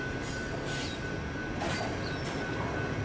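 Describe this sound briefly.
Double-stack intermodal container train rolling past: a steady rumble of the well cars with scattered wheel clicks, and a thin, steady high squeal from the wheels.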